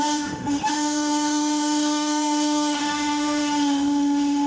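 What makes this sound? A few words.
steam whistle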